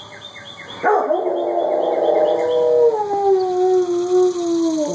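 Dog howling: one long howl that starts suddenly about a second in, dips in pitch partway through and slides down as it dies away at the end.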